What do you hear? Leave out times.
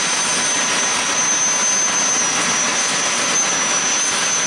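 French Army Gazelle helicopter's Turbomeca Astazou turboshaft running on the ground with the rotor turning. A loud, steady turbine rush carries a high whine that rises slowly in pitch.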